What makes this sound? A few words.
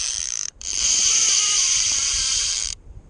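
fishing reel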